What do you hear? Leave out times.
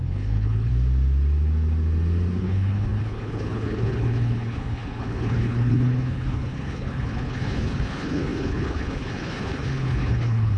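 A few sharp clicks and knocks.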